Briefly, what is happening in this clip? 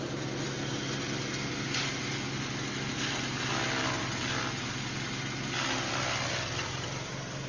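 Straw chaff cutter running with a steady motor hum while its blades chop green fodder stalks.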